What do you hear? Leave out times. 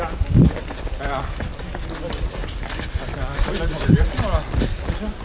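A runner's footfalls on pavement picked up by a handheld action camera, with several low thumps and a steady low rumble of movement and wind on the microphone.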